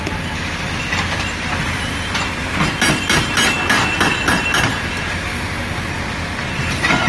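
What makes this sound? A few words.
hydraulic breaker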